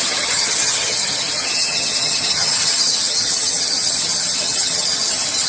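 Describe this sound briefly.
Wood-Mizer LX250 portable bandsaw mill running steadily under load, its band blade cutting lengthwise through a large horse chestnut log.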